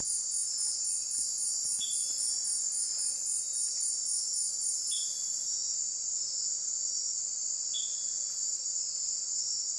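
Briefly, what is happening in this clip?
Night insect chorus of crickets: a dense, steady high-pitched buzz.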